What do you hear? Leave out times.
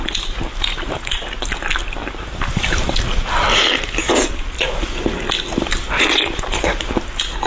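Biting into and chewing a large piece of meat on the bone: dense, quick wet mouth clicks and smacks.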